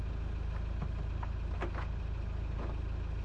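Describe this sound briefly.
Boat engine idling steadily, with a few sharp clicks scattered over the top.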